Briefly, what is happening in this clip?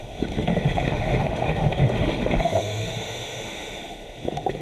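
Scuba diver breathing through a regulator underwater.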